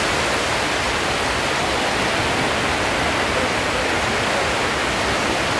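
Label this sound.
sea waves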